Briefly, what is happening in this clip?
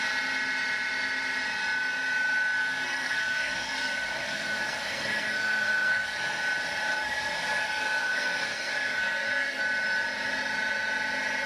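Ross HSM-105 high-shear mixer/emulsifier on a 5 HP, 3475 rpm electric motor, running steadily in the empty stainless kettle with a high-pitched whine.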